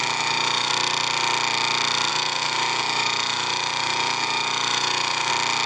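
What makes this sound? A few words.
electric motor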